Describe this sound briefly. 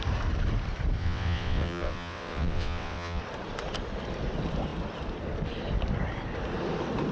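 Wind buffeting the microphone over the wash of surf against a rock ledge.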